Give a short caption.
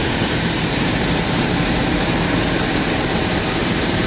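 Heavy tow truck's engine running steadily under load while hauling a very heavy oversized load, with a continuous hum.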